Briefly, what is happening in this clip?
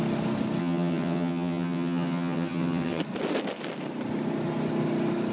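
Backwater long-tail mud motor running steadily at speed, pushing a jon boat across open water.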